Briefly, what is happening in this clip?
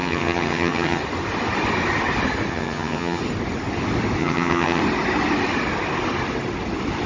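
Container freight train passing at speed along a station platform.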